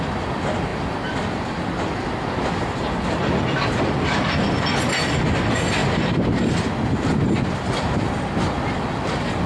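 Empty coal hopper cars rolling past: a steady rumble of wheels with a clickety-clack over the rail joints, and a louder, sharper clatter for a few seconds around the middle.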